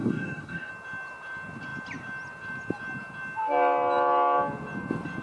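Train horn sounding one blast of about a second, a little past the middle, over a faint steady high hum.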